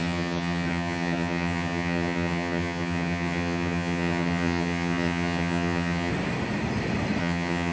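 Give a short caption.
Freight train of BOBYN hopper wagons hauled by twin WAG-7 electric locomotives passing at speed: a loud, steady noise of steel wheels running on the rails.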